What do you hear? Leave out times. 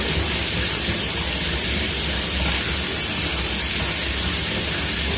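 Steady, even hiss with no change or break.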